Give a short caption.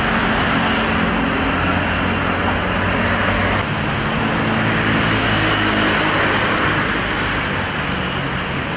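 City street traffic: passing cars' engines and tyre noise swelling and fading.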